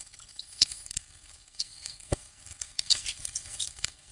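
Plastic courier bag and bubble wrap crinkling and tearing as a parcel is unwrapped by hand, in irregular crackles with a couple of sharp clicks.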